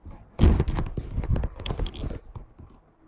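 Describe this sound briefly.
Handling noise: irregular clicks and knocks of things being handled on a desk.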